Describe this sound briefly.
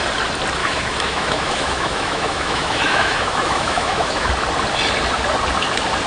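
Steady sound of running water, trickling like a small stream.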